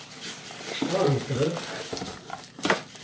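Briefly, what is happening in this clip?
Cardboard packaging being handled as a box is pulled out of a shipping carton: rustling and knocks.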